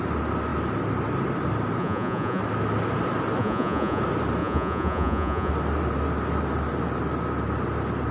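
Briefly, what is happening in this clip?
Motorcycle riding through a road tunnel: steady wind and road noise over the motorcycle's engine and the surrounding traffic.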